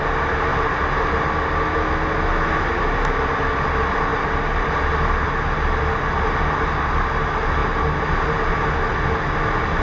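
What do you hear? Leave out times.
Bajaj Dominar 250's single-cylinder engine at full-throttle acceleration from a standstill, after a brief idle and a sharp click.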